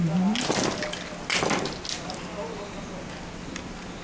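A kitchen knife cutting into a cane fishing rod, a bamboo-like caniço: a couple of short cutting strokes, then a sharp crack about one and a half seconds in as the cane splits.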